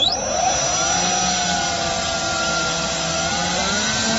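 E-flite Power 90 brushless electric motor on a Hangar 9 Twist 60 model airplane spinning a 15x7 propeller: it spools up with a quick rising whine at the start, then runs as a steady whine with a strong hiss of prop wash, its pitch wavering slightly with the throttle.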